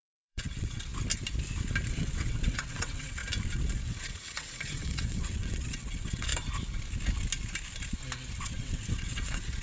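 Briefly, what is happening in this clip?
Wind buffeting the microphone while riding a bicycle over a dirt road, with a fine crackle of the tyres on grit and loose soil. It starts after a short silent gap.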